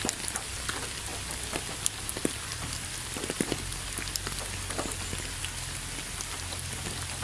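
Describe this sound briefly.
Rain falling steadily: a continuous hiss with many separate drops ticking sharply on the surface.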